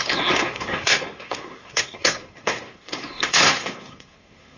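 Toaster's outer casing being worked loose and lifted off its inner frame, clattering and knocking: a run of sharp clacks with some scraping between them, the loudest about three and a half seconds in.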